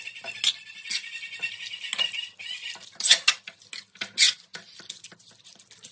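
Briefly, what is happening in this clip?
A metal spoon scraping and clicking against a metal kadai as raw squid pieces are mixed with spices and a garlic-shallot paste, with wet stirring sounds.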